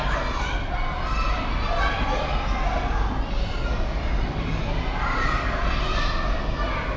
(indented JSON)
{
  "title": "St. Mary Abbots C of E Primary School, Kensington Church Ct, Kensington, London, UK - St. Mary Abbots playground time",
  "date": "2019-05-01 12:23:00",
  "latitude": "51.50",
  "longitude": "-0.19",
  "altitude": "18",
  "timezone": "GMT+1"
}